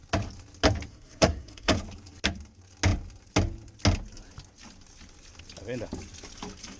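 A claw hammer tapping a PVC pipe at the bottom of a plastic water tank: about nine sharp knocks, roughly two a second, which stop about four seconds in.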